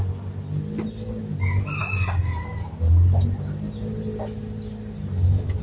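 A rooster crows once about one and a half seconds in, a rising-then-falling call heard over bursts of low rumble.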